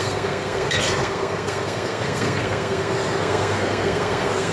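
Shinkansen automatic couplers of an E2 and an E3 train engaging: a sharp metallic clank about half a second in, with a few fainter clicks, over the steady hum of the trains' equipment.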